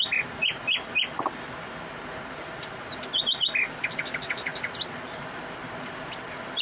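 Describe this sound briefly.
Nightingale singing.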